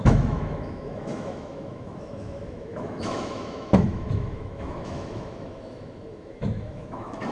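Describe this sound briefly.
Racquetball rally: a rubber ball struck hard by racquets and rebounding off the court walls.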